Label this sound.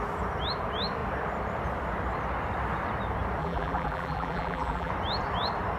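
bird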